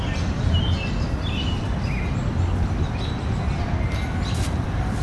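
Outdoor ambience: a steady low background noise with a few faint, short bird chirps.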